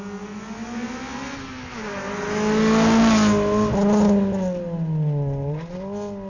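Rally car engine revving hard as the car passes at speed, loudest about halfway through. The pitch drops sharply at gear changes about one and a half and five seconds in, then the sound fades as the car goes away.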